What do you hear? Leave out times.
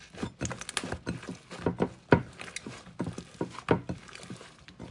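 Hands squeezing, pressing and tearing thick, fluffy slime, making sticky pops, clicks and crackles.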